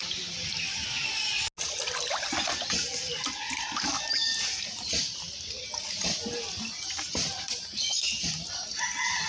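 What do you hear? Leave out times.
Chickens clucking.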